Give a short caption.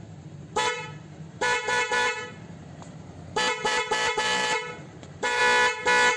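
Aftermarket 'jalwa' horn on a motorcycle, working through its newly wired relay and sounded in quick groups of short honks, a few held a little longer. It gives a loud, steady-pitched tone.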